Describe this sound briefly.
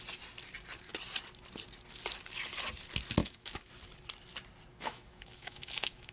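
Plastic pack wrapping and a clear card sleeve crinkling while trading cards are handled, in irregular rustles with scattered sharp clicks. There are a few louder knocks.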